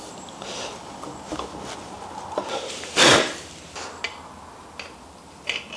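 Main bearing caps being set over the crankshaft of a bare Ford 302 small-block: light metal taps and clicks, with one loud, ringing metal clank about two and a half seconds in.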